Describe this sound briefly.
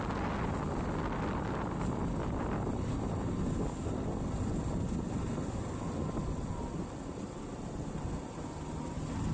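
Wind rushing and buffeting over the microphone of a moving motorcycle, with the bike's engine running underneath.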